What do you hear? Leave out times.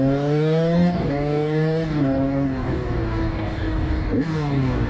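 KTM SX 85's single-cylinder two-stroke engine accelerating hard under load.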